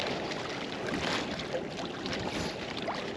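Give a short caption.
Sounds of a small fishing boat on the water: a steady wash of water and wind noise.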